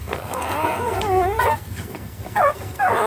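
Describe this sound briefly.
Newborn wire-haired dachshund puppies squeaking and whimpering in many short cries that bend up and down in pitch, overlapping as the hungry litter jostles for teats to nurse.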